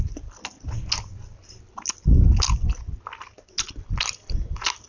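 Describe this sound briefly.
Close-miked chewing of soft steamed momos dipped in chutney: quick wet mouth clicks and smacks come throughout.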